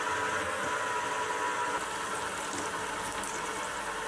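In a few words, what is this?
milling machine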